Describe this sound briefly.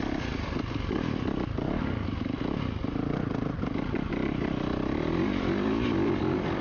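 Yamaha YZ450FX's 450 cc single-cylinder four-stroke engine being ridden hard.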